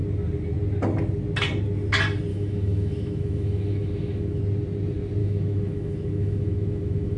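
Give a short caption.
Steady low hum of the room with scattered sharp clicks and knocks from play around a snooker table.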